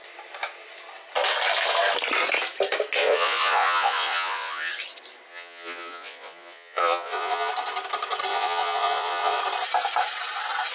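Water splashing and streaming off a Honda CG125 fuel tank as it is lifted out of a rust-removal bath. From about seven seconds in, a scouring pad scrubs the wet steel tank in fast, even strokes.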